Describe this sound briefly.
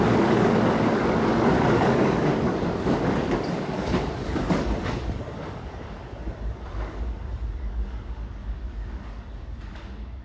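New York City subway train running past a station platform: a loud, steady rumble with a low hum.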